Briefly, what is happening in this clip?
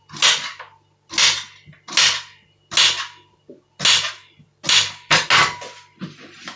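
Knife slicing through a fresh cucumber onto a hard surface.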